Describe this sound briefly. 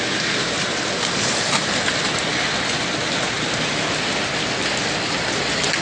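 Steady hiss of wet snow and sleet falling, with a few drips ticking now and then.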